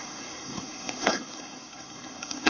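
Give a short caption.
Three sharp clicks over a quiet outdoor background.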